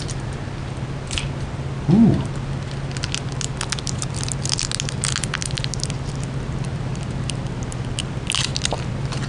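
Paper wrapper of a ginger candy crinkling as it is picked open by hand, in crackly bursts about halfway through and again near the end.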